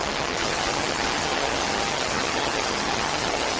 Rheinfall, Schweiz - Wasserfall
4 Kanalaufname und gemixt auf Stereo.